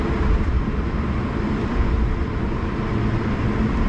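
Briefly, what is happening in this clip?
Cabin noise inside an Airbus A220 taxiing: the steady hum of its Pratt & Whitney PW1500G geared turbofans at taxi power, over the rumble of the landing gear rolling on concrete.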